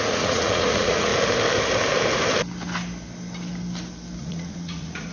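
A steady hiss while seasoning salt is poured into the cooking pot, stopping abruptly a little under two and a half seconds in. Then quieter room tone with a low steady hum and a few faint clicks of a knife cutting a tomato.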